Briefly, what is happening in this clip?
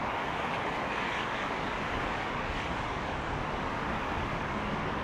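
Steady city road traffic: an unbroken wash of passing cars and engines on a busy street.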